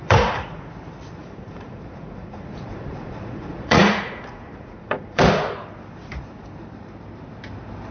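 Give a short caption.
Plastic retaining clips of a 2013 Kia Rio's door trim panel snapping loose one after another as the panel is pried off the door: four loud, sharp snaps, with a few fainter clicks between.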